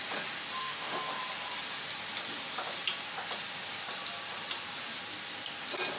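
French fries deep-frying in hot oil: a steady sizzle with scattered small crackles. A few sharper clicks come near the end.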